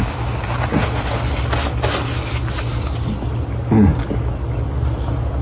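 Paper napkin rustling against the mouth and quiet eating sounds, with a short closed-mouth 'mm' about four seconds in, over a low steady hum.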